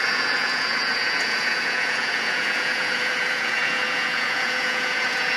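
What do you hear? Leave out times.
HO-scale model train running: a steady whirring hiss from the F45 model locomotive and its freight cars rolling on the track.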